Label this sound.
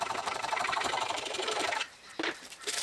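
spokeshave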